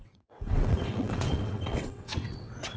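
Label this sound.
footsteps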